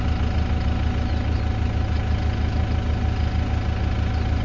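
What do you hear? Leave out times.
An engine idling steadily with a low, even pulse.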